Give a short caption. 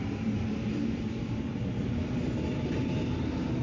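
Sydney Trains double-deck electric train pulling out and accelerating past along the platform.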